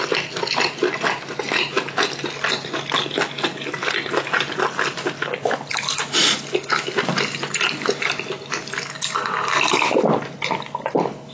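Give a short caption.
Close-miked eating of spicy ramyeon noodles and dumplings: irregular chewing, slurping and wet mouth sounds with many sharp clicks, over a faint steady hum.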